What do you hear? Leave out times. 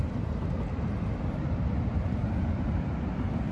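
Steady low rumble of a wheelchair's wheels rolling along a boardwalk.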